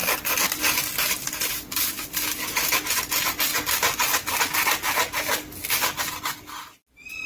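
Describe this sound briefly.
Toasted sandwich being cut with a knife.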